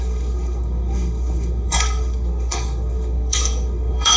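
Metal fork clinking against a ceramic bowl as tuna is scraped out of it: four light clinks about a second apart in the second half, the last the loudest, over a low steady hum.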